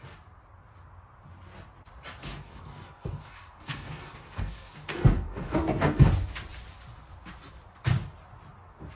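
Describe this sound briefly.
A wooden desk being dismantled: scattered bangs and knocks of boards being forced apart.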